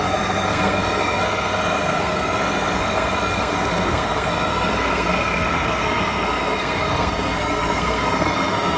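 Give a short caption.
A motor running steadily, a continuous droning hum made of several tones that barely changes.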